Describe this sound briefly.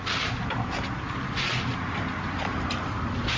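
Plastic bag of potting soil rustling and crinkling in several short irregular bursts as it is handled and soil is tipped out, over a steady low hum.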